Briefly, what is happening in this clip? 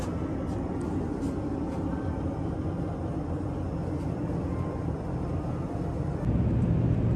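Steady cabin noise of an Airbus A350 in cruise: a loud even rush with a low hum.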